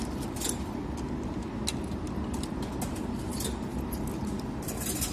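Coins clicking one at a time into a parking pay machine's coin slot, over a steady low hum. Near the end comes a louder burst of metallic clattering as coins drop through the machine into its change tray.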